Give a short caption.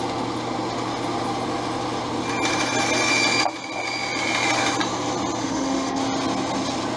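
Bandsaw running with a steady motor hum.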